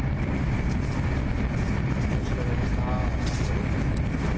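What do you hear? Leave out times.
Steady cabin noise of an AVE high-speed train running at speed, heard inside the passenger car: a constant low rumble and rush, with a faint steady high whine over it.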